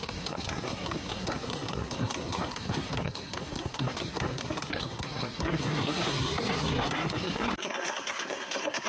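Hoofbeats of a trotting horse pulling a two-wheeled racing sulky on asphalt, mixed with the steady running of a motor vehicle engine close by. About seven and a half seconds in, the deep part of the sound drops away and it turns thin and high.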